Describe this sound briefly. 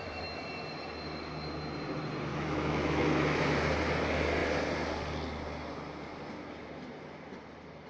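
Diesel locomotive hauling a passenger train passing close by on the next track.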